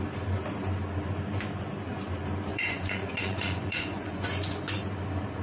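Metal spatula stirring and scraping in a large aluminium kadai of hot oil: a quick run of sharp clinks and scrapes against the pan from about two and a half seconds in, ending just before the end.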